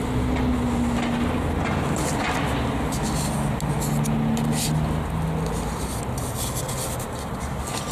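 Scratchy rubbing with scattered sharp clicks right at the microphone, thickest from about one to five seconds in. Under it run two faint, low, drawn-out tones.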